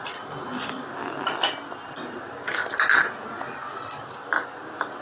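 Hot oil in a steel kadhai crackling faintly with asafoetida just added: sparse clicks and ticks, with a louder cluster about three seconds in.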